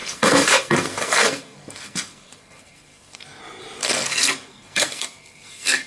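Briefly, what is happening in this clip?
Cut tile pieces clinking and clattering as they are handled and tried in place: a string of irregular knocks and scrapes.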